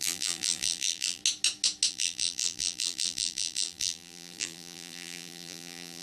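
Small ball-peen hammer tapping rapidly on the end of a metal pin set in a brass part held in a vice, about five light metallic blows a second, fixing the pin in place so it won't come out. The blows stop about three and a half seconds in, followed by one last tap.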